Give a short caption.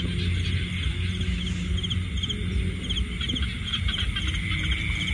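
Night chorus of calling frogs and insects.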